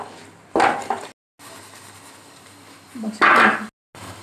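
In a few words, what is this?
stirring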